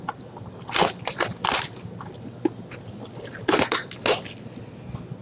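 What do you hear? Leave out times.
Hands handling a cardboard mini box of trading-card packs and the foil-wrapped packs inside it, rustling in irregular short bursts.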